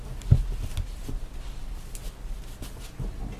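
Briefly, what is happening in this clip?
A whippet digging and pawing at a fleece blanket on a sofa: fabric rustling with irregular soft thumps.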